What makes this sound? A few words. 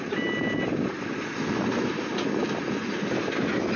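dump truck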